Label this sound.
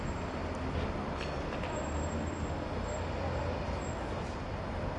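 excavator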